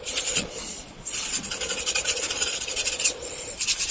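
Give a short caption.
A paintbrush brushing wet lacquer onto a wooden board: repeated strokes of the bristles rubbing along the wood, with a few short pauses.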